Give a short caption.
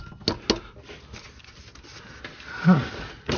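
Irregular metallic clicks, clinks and knocks of hand work on an engine: tools and loosened valve cover bolts being handled as the valve cover of a GM 3.6L V6 is worked off.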